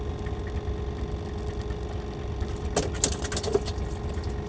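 Small air-cooled petrol engine on a wooden boat, driving a long-tail propeller shaft, running steadily at low speed. A few sharp clicks come just past the middle.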